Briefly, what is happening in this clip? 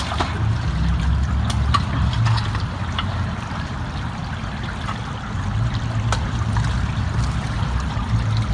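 Water trickling and running into a culvert that is being cleared of beaver-dam sticks and mud, with a few sharp clicks of sticks being handled. A low rumble comes and goes underneath.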